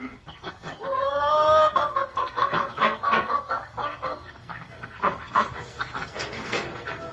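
A hen clucking: one drawn-out call about half a second in, then a string of short, quick clucks.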